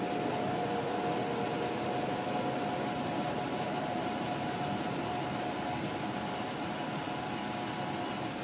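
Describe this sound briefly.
Boeing 787-9 jet engines heard from inside the cabin, a steady drone with a high whine running through it, shortly after takeoff.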